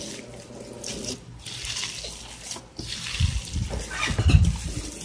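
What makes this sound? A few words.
hand mixing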